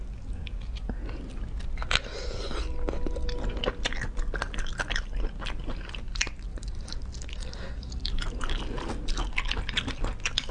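Close-miked chewing of sea snail meat, with many short sharp clicks as the snail shells are handled and picked at with a toothpick.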